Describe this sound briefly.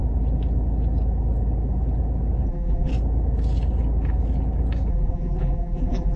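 Steady low rumble inside a parked car's cabin, with a few faint clicks and mouth sounds from eating ice cream with a plastic spoon.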